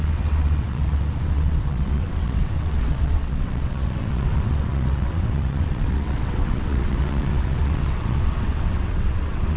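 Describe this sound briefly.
City street traffic.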